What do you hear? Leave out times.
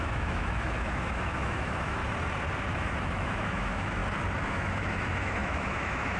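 Steady town traffic ambience: vehicles running on the roads below, with a low rumble and a few short high beeps.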